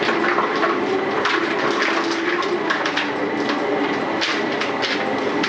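Busy bakery working noise: a steady bustle with frequent short knocks and clicks of clattering trays and tools.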